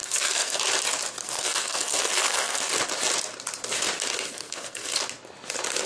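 Wrapper of a 2010-11 Zenith 'Dare to Tear' hockey card being crinkled and torn open by hand, a dense crackling with many small snaps that stops about five seconds in.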